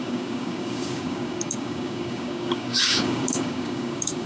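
A few faint computer-mouse clicks as a colour is picked, with a short breathy noise about three seconds in, over a low steady hum of room tone.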